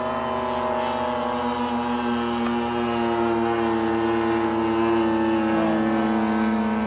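Zenoah G-45 single-cylinder two-stroke petrol engine and propeller of a large radio-control scale biplane in flight, a steady engine drone. It grows slightly louder about two-thirds of the way through as the plane flies closer.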